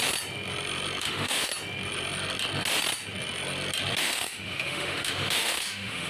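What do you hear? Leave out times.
Homemade automatic saw-sharpening machine running on a bandsaw blade.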